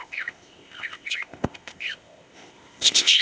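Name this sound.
budgerigar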